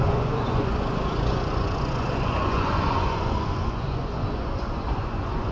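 Steady street noise: a low traffic rumble with no single event standing out.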